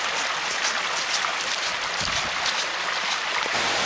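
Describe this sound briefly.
Steady rushing of a shallow rocky beck.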